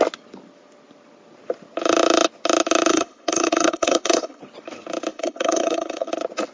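Charcoal pencil scratching on drawing paper in rapid back-and-forth shading strokes. The strokes come in short clusters, the busiest stretch in the middle and another shortly after.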